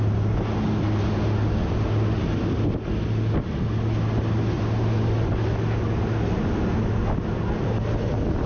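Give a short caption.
Motorboat running steadily over open water: a constant low engine drone under heavy wind buffeting on the microphone, with water rushing past the hull.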